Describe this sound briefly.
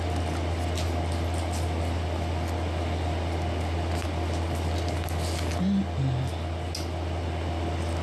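A steady low hum runs on evenly, with a few soft ticks and crinkles from handling sheets of plastic nail stickers.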